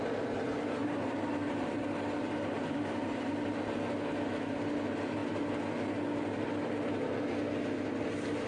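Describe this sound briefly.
Plastic shredder running steadily and loudly with a constant machine hum, grinding up plastic bottles and containers.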